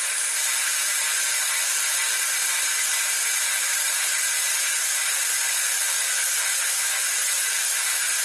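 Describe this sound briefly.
Corded angle grinder running steadily with an 8 mm dry-drilling bit grinding into hard ceramic tile: a high motor whine over a continuous grinding hiss.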